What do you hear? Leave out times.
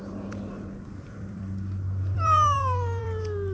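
Stray cats in a face-off.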